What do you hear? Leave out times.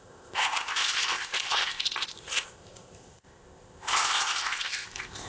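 Car tyres rolling over and crushing small objects one after another: plastic-wrapped ice pops and plastic toys cracking, crunching and popping.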